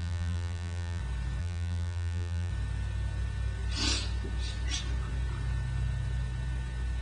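Steady electrical mains hum on the recording, with one short hiss-like burst about four seconds in, followed by two fainter ticks.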